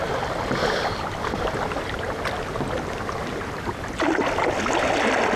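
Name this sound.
kayak paddling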